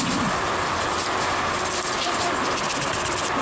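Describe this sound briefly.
Nail dust collector fan running with a steady whoosh.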